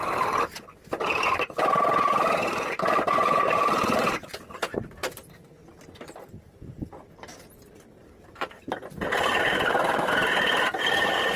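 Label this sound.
hand file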